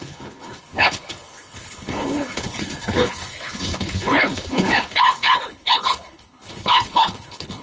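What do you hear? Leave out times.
Several dogs play-fighting, giving short barks.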